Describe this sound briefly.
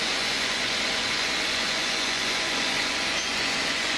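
Band sawmill ripping a timber beam lengthwise. The blade runs steadily through the wood, a dense hiss with a faint high whine over it.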